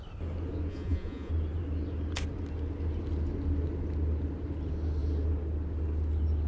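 Spinning reel being cranked steadily, a continuous low whirring as the line is retrieved, with one sharp click about two seconds in.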